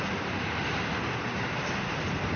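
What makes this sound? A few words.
bus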